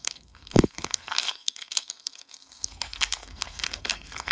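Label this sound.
plastic wrapper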